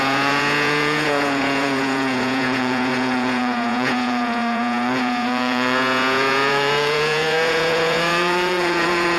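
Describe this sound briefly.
Two-stroke engine of a Honda NSR mini bike ridden hard on a track, its revs climbing and falling through the corners.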